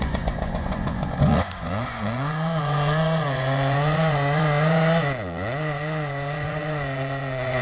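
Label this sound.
chainsaw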